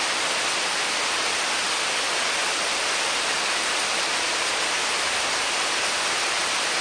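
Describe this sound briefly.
Heavy rain falling steadily on the leaves of mango and papaya trees: an even, unbroken hiss with no single drops or thunder standing out.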